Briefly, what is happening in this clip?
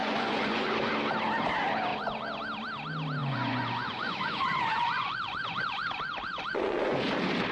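Police car sirens wailing as police cars drive in.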